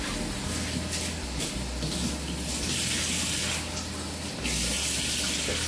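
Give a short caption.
Kitchen tap running as mushrooms get a quick rinse under the stream.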